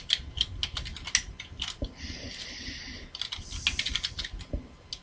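Computer keyboard being typed: a quick, irregular run of faint key clicks as a short terminal command is entered, with a brief soft hiss a little over one and a half seconds in.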